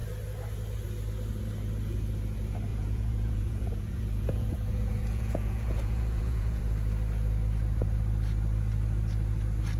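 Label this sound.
car engine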